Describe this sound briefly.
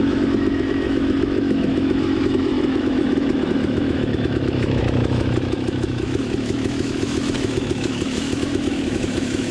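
Off-road dirt bike engine running under riding.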